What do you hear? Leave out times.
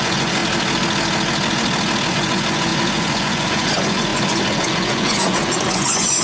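Diesel engine of heavy machinery running steadily at idle.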